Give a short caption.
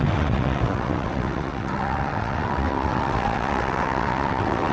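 Road traffic.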